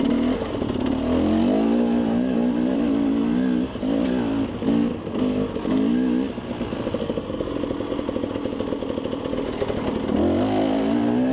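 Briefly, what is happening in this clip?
KTM 300 two-stroke dirt bike engine under way on rough single track, its pitch rising and falling several times as the throttle is opened and closed.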